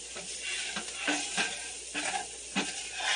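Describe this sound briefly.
Vegetables frying in oil and flour in a pot, sizzling steadily while being stirred, with irregular scrapes and knocks of the stirring utensil against the pot.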